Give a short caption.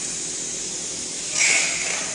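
EPE foam laminating and cutting machinery running with a steady hiss and a few short squeaks and clicks.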